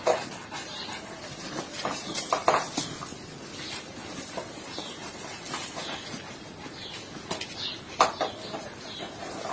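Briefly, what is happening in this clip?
Boston terrier puppies digging in a plant pot's soil and scrabbling on gravel: scattered short scratches and rustles.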